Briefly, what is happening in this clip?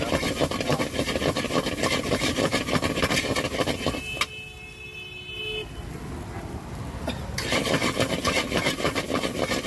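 Metal spatula rapidly scraping and chopping scrambled eggs against a metal pan, a dense clatter.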